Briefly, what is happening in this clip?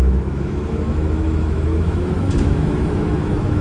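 Cummins ISCe 8.3-litre diesel engine and ZF Ecomat five-speed automatic gearbox of a Transbus Trident double-decker, heard from inside the bus while it is under way.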